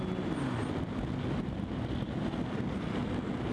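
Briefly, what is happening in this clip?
Suzuki GSX-R sport bike's inline-four engine running at a steady cruising rpm.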